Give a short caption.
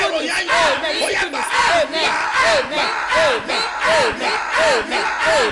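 A man shouting in fervent prayer.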